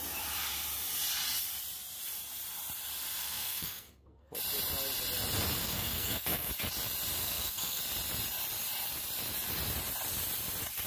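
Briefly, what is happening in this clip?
Plasma cutter cutting steel bar: a loud, steady hiss of the air-plasma arc.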